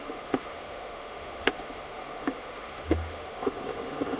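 Small, faint clicks of folding-knife parts being handled and fitted together during reassembly: a few single clicks about a second apart, then a quick run of small clicks and light scraping near the end.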